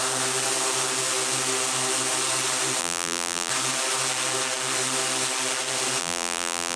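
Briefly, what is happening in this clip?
Small multirotor camera drone's motors and propellers whirring steadily, a many-pitched hum with hiss that shifts slightly in pitch now and then.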